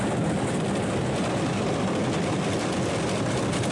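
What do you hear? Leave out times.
Sugar beet piler running: its conveyors and machinery make a steady, loud mechanical din, the sound of a piler in operation building the beet pile.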